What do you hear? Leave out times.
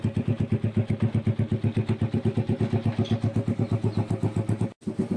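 Honda TMX 125 Alpha's single-cylinder four-stroke engine idling steadily through an aftermarket SC Project slip-on muffler with a 51mm elbow, with an even exhaust beat.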